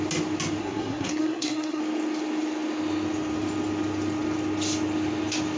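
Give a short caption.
Induction cooktop running at 2000 W, its fan humming steadily, while milk is poured from a container over grated carrots in a steel kadhai. A few light taps and clicks come from the container against the pan.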